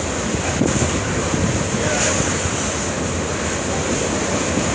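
Freight train of tank cars rolling past on the rails, a steady rolling noise, with wind buffeting the microphone.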